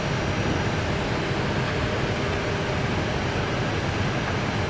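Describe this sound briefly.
Steady cockpit noise of an Airbus A319 taxiing at low speed: jet engines at taxi idle and air-conditioning airflow heard from inside the flight deck, even and unbroken.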